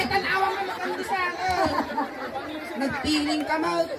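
Speech only: people talking into handheld microphones, with chatter around them.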